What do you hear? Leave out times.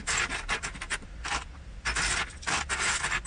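Loose Lego bricks and minifigures clicking and clattering as a hand rummages through them in a clear plastic tub and on the table, an irregular string of small sharp clicks.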